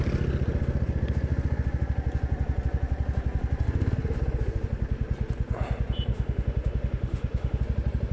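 Royal Enfield motorcycle engine idling, an even, rapid, steady thumping.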